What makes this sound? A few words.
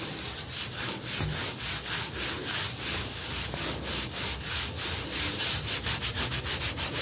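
countertop scratching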